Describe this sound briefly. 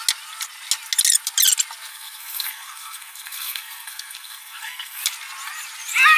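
Scraping and squeaks of a plastic spreader working wood filler into gaps in a pallet-wood tabletop. The scrapes come in short scattered bursts with quieter stretches between, and they sound thin, with no low end.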